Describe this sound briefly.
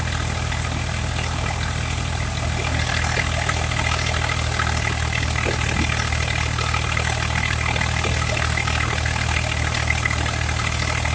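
Swaraj 744 FE tractor's three-cylinder diesel engine running steadily as it drives a tractor-powered threshing machine being fed with crop, one continuous even drone, with a few brief knocks.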